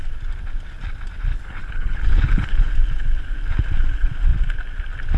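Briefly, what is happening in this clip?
Wind buffeting the microphone of a camera riding a mountain bike down a dirt singletrack, a continuous low rumble. Scattered knocks and rattles come from the bike jolting over bumps in the trail.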